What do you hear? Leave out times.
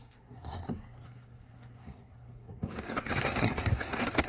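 Packing paper and wrapping crinkling and rustling as it is pulled out of a cardboard box. A few light clicks come first.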